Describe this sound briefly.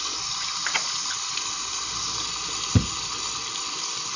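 Bathroom sink tap running steadily while a face is rinsed under it, with a few low knocks along the way.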